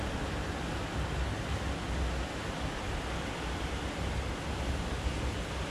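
Steady rush of water pouring over a small dam beneath the bridge, with wind buffeting the microphone.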